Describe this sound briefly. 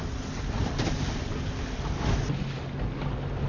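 Yamaha outboard motor running steadily under way on an aluminium runabout, with wind buffeting the microphone and water rushing past the hull.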